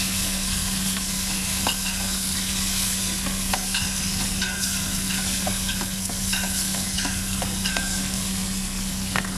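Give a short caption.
Hot oil sizzling in a stainless-steel pot as tomato wedges fry.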